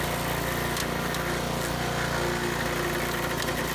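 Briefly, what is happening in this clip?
Crary BearCat stump grinder's small gas engine running steadily under load while its cutter wheel grinds into a stump, with an irregular crackling of the teeth chewing wood.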